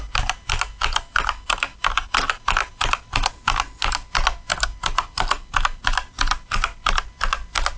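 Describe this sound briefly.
Typing on a Qeeke CR840 mechanical TKL keyboard fitted with soldered-in Huano Red linear switches: a fast, continuous run of keystroke clacks.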